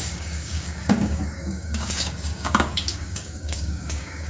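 Mustard seeds sizzling in hot oil in a stainless-steel kadai for a tempering, with sharp pops that come more often toward the end as the seeds start to splutter.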